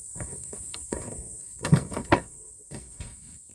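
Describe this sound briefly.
Steady high-pitched chorus of insects, with footsteps knocking on the wooden plank floor of a bush hide.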